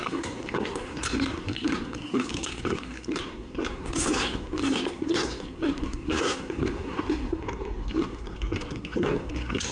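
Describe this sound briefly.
Wet chewing and lip-smacking of several people eating boiled chicken, with the soft meat being pulled apart by hand; a steady run of small wet clicks and smacks, with the odd clink of a dish.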